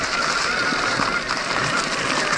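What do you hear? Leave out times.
E-mountain bike riding over a trail covered in dry leaves: steady tyre noise on the leaf litter, with a faint, slightly wavering whine from the electric motor.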